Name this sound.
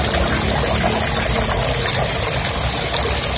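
pouring water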